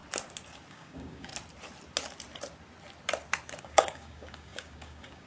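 Glittery slime squeezed and pressed by hand, giving a string of faint, irregular sharp clicks and pops as air pockets in it burst, the loudest a little past the middle.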